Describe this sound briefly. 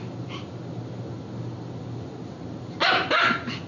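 Two Yorkshire terriers play-fighting.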